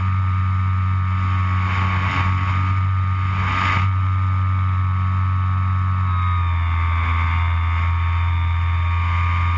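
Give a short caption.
Parkzone Bf 109 RC plane's electric motor and propeller droning steadily, heard from on board.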